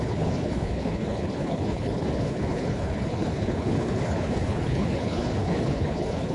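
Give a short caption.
Ocean surf breaking on a sandy beach: a steady rush of water.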